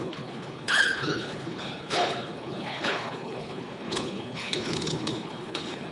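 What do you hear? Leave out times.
A boom microphone stand being adjusted by hand.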